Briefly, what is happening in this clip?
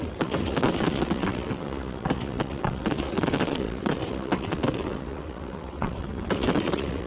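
Aerial fireworks display: a dense, continuous string of bangs and crackles from bursting shells.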